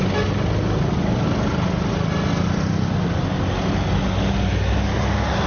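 Road traffic with a motor vehicle's engine running close by: a steady low hum over the noise of passing cars.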